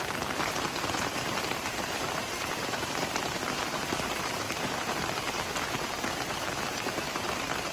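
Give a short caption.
Heavy rain falling steadily, a dense, even patter of countless drops.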